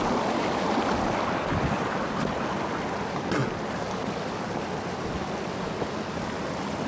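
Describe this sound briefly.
Creek water rushing over a small rapid and spillway.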